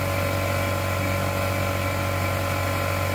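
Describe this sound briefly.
Craftsman 6-gallon pancake air compressor with an oil-free pump switched on: the motor starts abruptly and runs steadily, pumping up the tank.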